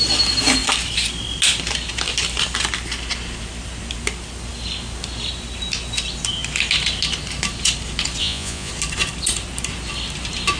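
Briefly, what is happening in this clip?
Camco non-slip grip tape being peeled from its backing and pressed down onto a steel boat-trailer tongue: scattered light crackles, ticks and taps at an irregular pace.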